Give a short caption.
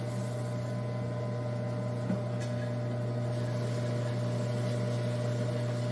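Stainless electric food grinder's motor running with a steady hum while grinding pears, apples and radish.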